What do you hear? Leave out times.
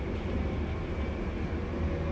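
Inside a JR 701 series electric train car: the MT65 traction motors whine in several tones that climb slowly in pitch as the train gathers speed, over a steady rumble of wheels on rail.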